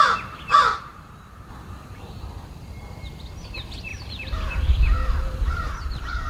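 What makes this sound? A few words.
crow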